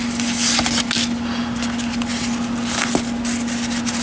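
1992 Topps baseball cards being thumbed off a stack, a faint sliding and rustling of card stock whose rough surface keeps the cards from slipping apart easily. A sharp click comes about a second in and two quick clicks near three seconds, over a steady low hum.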